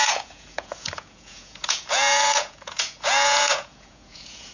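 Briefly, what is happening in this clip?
Premier Focus Free PC-640 35mm point-and-shoot film camera firing and winding its film by motor.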